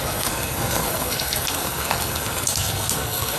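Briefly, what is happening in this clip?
A ring of sel roti batter frying in hot oil in a cast-iron skillet.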